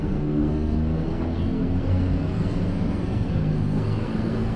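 A car driving slowly past on a city street with its engine running, a steady low hum over the noise of street traffic.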